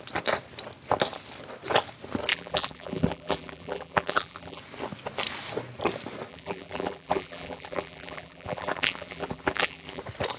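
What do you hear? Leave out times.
A person biting, chewing and crunching fried street snacks such as pakoras and Mughlai paratha: a steady run of short crisp crunches.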